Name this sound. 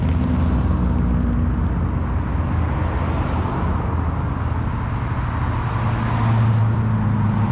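car engine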